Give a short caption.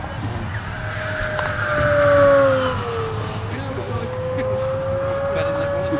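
Electric motor and propeller of a HobbyKing Moray mini pylon racer whining steadily at high power in flight.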